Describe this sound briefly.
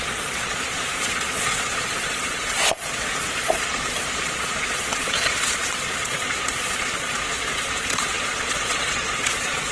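Cleaver chopping a red onion on a wooden chopping block.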